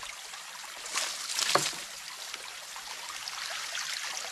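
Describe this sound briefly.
Creek water running and trickling through a beaver dam.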